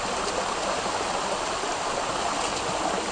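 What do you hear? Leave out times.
A small stream running over rocks, faint and steady.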